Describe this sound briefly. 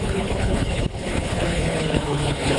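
A shifter kart's Rotax DD2 125cc two-stroke engine heard onboard under hard driving. Its pitch climbs and falls over and over as the kart accelerates out of corners and lifts into them, with a few sudden jumps in pitch.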